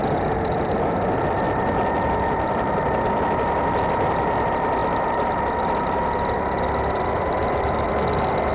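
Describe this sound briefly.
Go-kart engine heard close up from on board, running continuously at speed, its pitch slowly rising and falling as the kart speeds up and slows through the laps.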